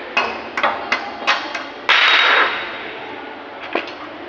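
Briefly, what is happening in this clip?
Hammer tapping a screwdriver against a glass door's floor lock cylinder in its aluminium bottom rail: irregular sharp metal taps.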